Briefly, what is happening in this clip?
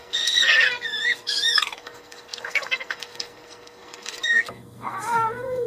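Infant squealing several times in high, wavering cries.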